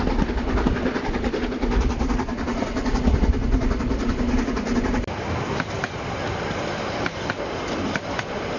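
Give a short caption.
H0-scale model freight train running on the layout track: a steady hum over a rolling rumble.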